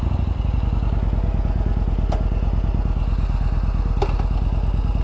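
Yamaha Bolt's air-cooled V-twin engine running steadily, a rapid even exhaust pulse with no revving.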